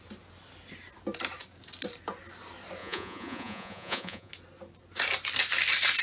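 Clear protective plastic film being peeled off a slow cooker's outer casing: scattered crinkles and small ticks, then a louder continuous ripping peel starting about five seconds in.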